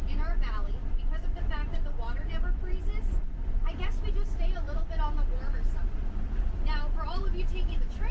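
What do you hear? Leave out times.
Steady low engine and road rumble inside a moving vintage tour bus, with a voice talking over it throughout.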